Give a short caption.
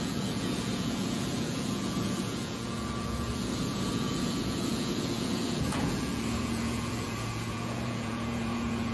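Hydraulic scrap-metal baler running: a steady machine hum from its hydraulic power unit, with a single sharp knock late on.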